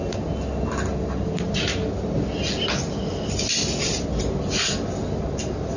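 Masking tape being pulled off its roll and torn: a few short, faint rips, the strongest about three and a half and four and a half seconds in, with a sharp tick about one and a half seconds in.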